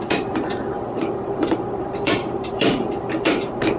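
Detent clicks of a Tektronix 475 oscilloscope's TIME/DIV rotary switch turned step by step through its sweep-speed settings for the B delayed sweep: about seven sharp clicks at uneven spacing, the two loudest a little past the middle.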